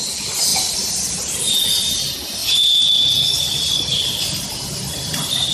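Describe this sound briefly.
Machinery on a battery welding and heat-sealing line running: a steady high hiss.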